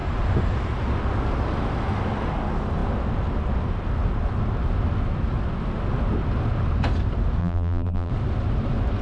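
Steady wind and road noise from a bicycle riding along a city street, rumbling heavily in the low end on the camera's microphone. A short click sounds about six and a half seconds in.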